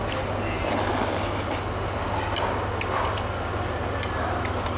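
Eating sounds close to the microphone: metal chopsticks clicking against the plate and a man chewing grilled beef, with a short noisy burst about a second in, over a steady low hum.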